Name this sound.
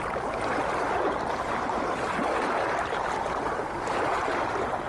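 ocean waves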